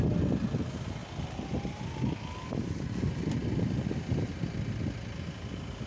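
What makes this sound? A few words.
siren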